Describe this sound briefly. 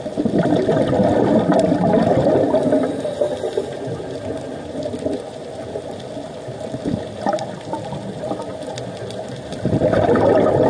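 Scuba regulator breathing underwater.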